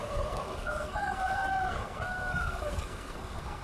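A rooster crowing faintly, one long call lasting about two seconds starting about a second in, its pitch sagging toward the end.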